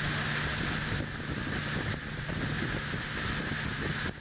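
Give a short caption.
A riverboat's engine runs steadily under way, mixed with a rush of wind and water.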